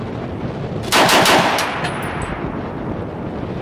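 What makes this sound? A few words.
rifle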